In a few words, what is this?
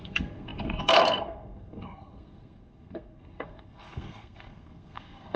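oil filter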